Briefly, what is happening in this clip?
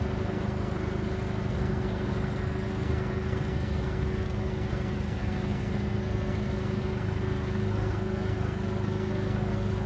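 Vehicle engine running steadily at constant speed, an even drone that holds the same pitch throughout with no revving.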